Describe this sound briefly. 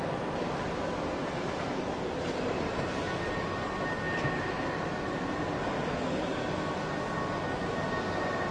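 Steady, fairly loud mechanical running noise with a few thin, high whining tones that come and go.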